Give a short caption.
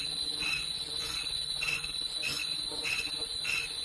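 Fully automatic face mask production line running at speed.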